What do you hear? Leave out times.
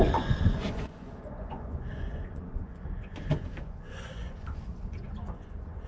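Water lapping and sloshing against a small boat's hull.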